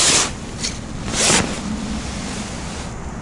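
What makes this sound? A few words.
clothing rustle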